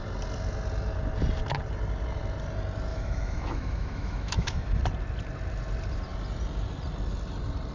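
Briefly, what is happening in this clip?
Steady low drone of a distant engine, with faint steady tones over a rumble. A few sharp clicks stand out.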